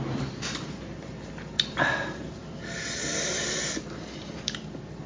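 Eating sounds at a table: a few light clicks and taps, then a long hissing breath lasting about a second near the middle.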